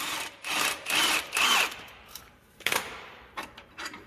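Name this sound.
impact wrench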